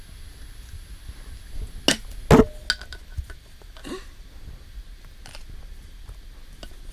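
Handling noise from plastic toy figures being moved: two sharp knocks about half a second apart a little over two seconds in, the second much louder, then a few fainter clicks.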